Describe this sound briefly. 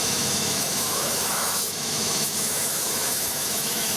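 Shoe finishing machine's abrasive wheel running with the edge of a new leather sole pressed against it, giving a steady rushing, grinding noise.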